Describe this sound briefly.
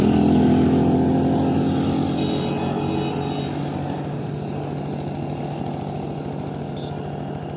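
A motor vehicle's engine running steadily while driving along a road.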